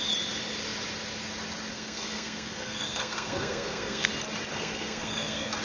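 Steady factory background noise with a constant low hum, a short high beep recurring every two to three seconds, and a few light clicks in the second half.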